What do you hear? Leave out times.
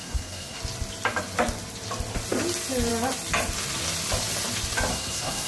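Chopped onion and garlic sizzling in hot olive oil in a frying pan, with a wooden spoon scraping and tapping as the onion is pushed off a plate into the pan and stirred.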